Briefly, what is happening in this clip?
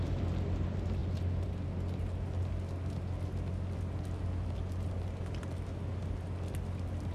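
Steady rain falling on wet pavement, with scattered drop ticks over an even hiss and a steady low rumble underneath.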